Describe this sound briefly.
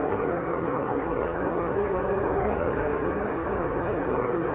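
Solo 210 single-cylinder two-stroke paramotor engine and propeller running steadily in flight, an even drone that holds at one throttle setting.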